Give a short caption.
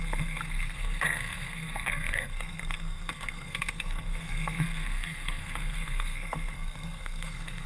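Wind noise from the airflow over a wing-mounted camera on a hang glider in flight, a steady rush with low buffeting and occasional sharp clicks and rattles.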